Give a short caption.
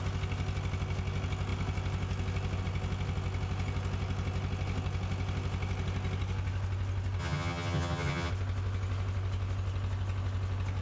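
Tractor engine running steadily while towing a baler whose pickup is gathering cut grass into a bale.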